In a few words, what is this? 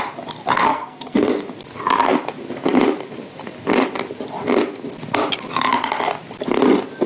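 chalk chewing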